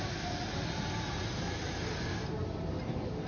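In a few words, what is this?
diesel locomotive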